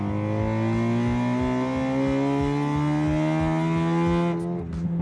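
A manual-transmission car's engine, heard from inside the cabin, revving up steadily as the car accelerates in gear. The revs drop off suddenly near the end, as when the clutch goes in.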